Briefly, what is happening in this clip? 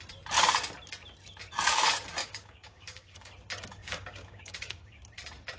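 Manual chain hoist being worked with repeated pulls on its hand chain.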